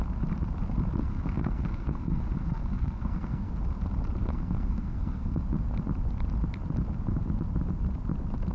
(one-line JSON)
{"title": "Andreikėnai, Lithuania, water spring", "date": "2022-09-05 15:00:00", "description": "HYdrophone was buried in sand and stones near spring to discower low rumble of water running in the ground", "latitude": "55.39", "longitude": "25.62", "altitude": "157", "timezone": "Europe/Vilnius"}